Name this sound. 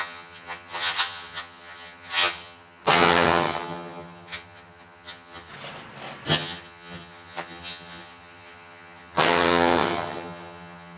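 gunshots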